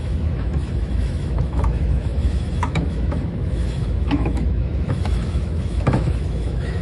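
Steady low hum with a few light clicks scattered through it.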